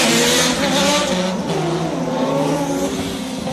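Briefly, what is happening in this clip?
Several motorcycle engines revving and passing along the street, with sharp rev blips.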